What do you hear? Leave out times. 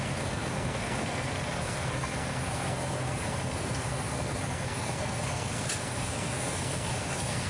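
Engine running steadily with a low hum.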